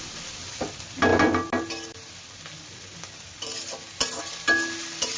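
Grated carrots and green chillies sizzling in hot oil in a wok, with a spatula stirring and scraping them against the pan in repeated clattering strokes, loudest about a second in.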